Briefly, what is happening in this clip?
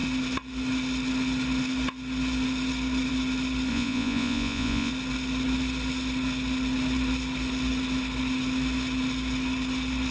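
Klimov TV3-117 helicopter turboshaft engine idling with a steady high-pitched whine over a steady low hum, its pitch unchanging; the sound dips briefly a few times.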